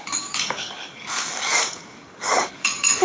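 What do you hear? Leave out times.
Chopsticks and utensils clinking against ceramic bowls and a plastic tray while people eat noodles, in scattered short clicks and rustles.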